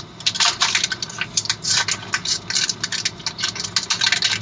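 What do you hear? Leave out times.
A foil trading-card pack being opened and its cards handled.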